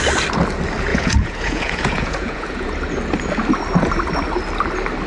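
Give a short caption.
River water running and trickling around a drifting raft.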